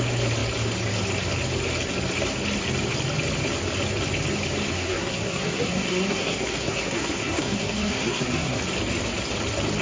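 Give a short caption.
Water running steadily down a rock waterfall fountain, splashing and trickling without a break, with a low wavering hum underneath.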